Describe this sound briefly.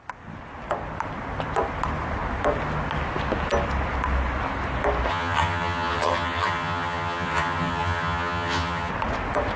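Table tennis rally.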